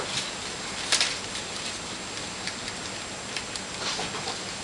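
Light rustling and clicking of thin card slices being slotted and woven together by hand into a paper sliceform, with one sharper tick about a second in.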